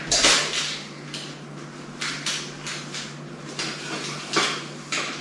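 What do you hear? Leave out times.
Softbox being handled: brief rustling and scraping of its fabric and frame.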